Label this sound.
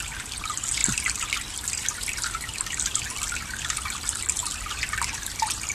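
stream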